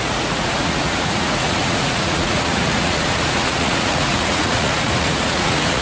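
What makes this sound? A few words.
waterfall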